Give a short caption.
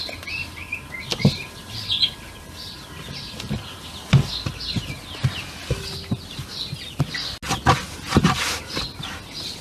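Chickens clucking and small birds chirping in a yard, with scattered knocks and rustles of dough being handled.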